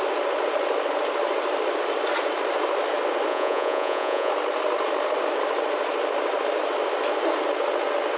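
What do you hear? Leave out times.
JCB 3DX backhoe loader's diesel engine running steadily while the backhoe digs, with a few light clicks scattered through it.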